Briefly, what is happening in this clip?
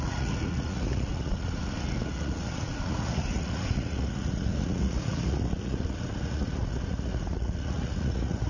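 Steady low drone of a moving vehicle's engine and road noise, heard from on board, with no change in pace.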